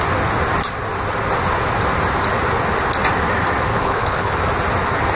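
Small sharp clicks of lock picks and pins working in a Master Lock 140 padlock: one small click just after the start, a louder one about a second in, and two close together a little past three seconds, over a steady faint hiss.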